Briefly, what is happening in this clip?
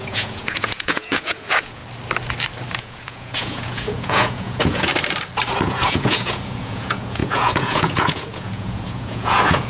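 Handling noise.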